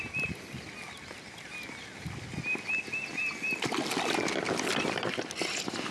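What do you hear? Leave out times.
Water lapping and sloshing around a float tube.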